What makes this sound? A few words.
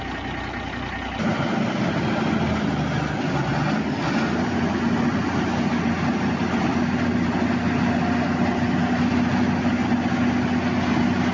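truck engine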